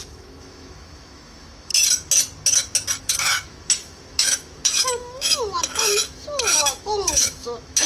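Pestle and spoon working papaya salad in an earthenware mortar. From about one and a half seconds in there is a sharp clatter and scrape about two to three times a second.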